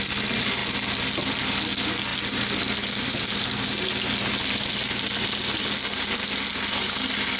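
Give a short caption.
Sliced red onions sizzling in oil in a nonstick frying pan while being stirred with a wooden spoon. The sizzle is steady and grows gradually louder, with a faint steady low hum underneath.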